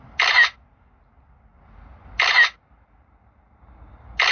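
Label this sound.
camera shutter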